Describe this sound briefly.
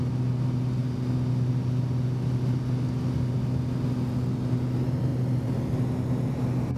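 Steady drone of a light aircraft's engine and propeller, heard from inside the cabin.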